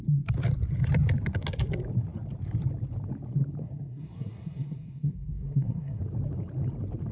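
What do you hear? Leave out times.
Underwater sound picked up by a camera in shallow sea water.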